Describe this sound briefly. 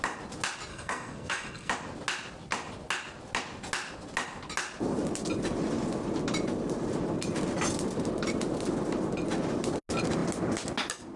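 Two hammers striking hot leaf-spring steel on an anvil in turn.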